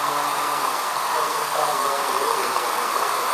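A steady buzzing hum with faint background voices.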